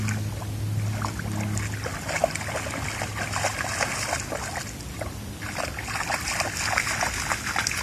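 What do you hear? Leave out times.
A dog wading through shallow water, with irregular splashing and sloshing in three stretches broken by two brief pauses.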